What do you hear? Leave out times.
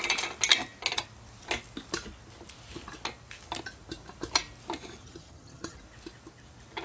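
Irregular light metallic clicks and clinks from an assembled Honda B18 short block being handled and turned over, some in quick little clusters.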